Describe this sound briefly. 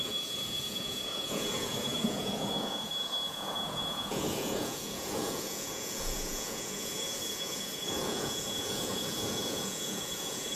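Oxy-fuel brazing torch flame hissing steadily on a copper joint, with a smoke alarm's high, steady tone sounding over it, set off by the brazing.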